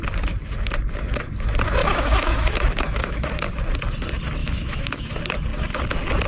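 Irregular clicks and rustling from handling a baitcasting rod and reel while a lure is being retrieved.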